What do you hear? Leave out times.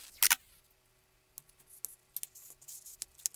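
Adhesive tape pulled off its roll with a long ripping sound that ends in a sharp snap.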